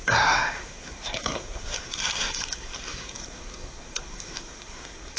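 A bass being landed and handled aboard a plastic fishing kayak: a short burst of splashing and thrashing about half a second in, then scattered knocks and rustling against the hull, with two sharp clicks in the second half.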